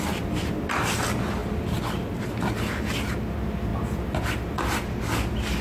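A hand stirring and raking through dry powdered homemade laundry soap (grated bar soap blended with baking soda) in a plastic tub: a soft rustle, with sharp clicks twice.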